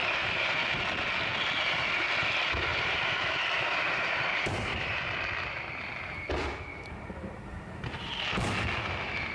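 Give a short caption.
Aerial fireworks: a dense crackling hiss from many small shells and their tails.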